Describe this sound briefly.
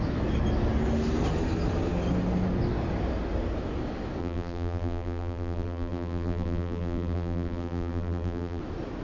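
City street traffic with a steady low rumble.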